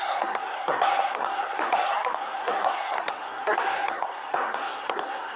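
Table tennis forehand counterhit rally: a celluloid-type ball alternately bouncing on the table and being struck by the rubber-faced bats, making a regular series of sharp pings, a few every second.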